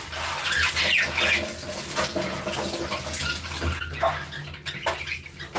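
Flock of budgerigars chattering together: a dense, busy mix of short chirps, warbles and clicks, thickest in the first couple of seconds.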